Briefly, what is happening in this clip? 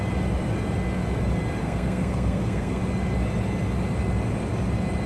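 A handheld rotary power tool running continuously with a steady high whine over a low hum while cleaning carbon from the head and seat face of a ship's main-engine exhaust valve.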